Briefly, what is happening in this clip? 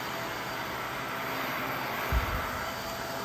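Upright vacuum cleaner running steadily on carpet: a constant rush of air with a thin motor whine, with a few dull knocks as it is moved.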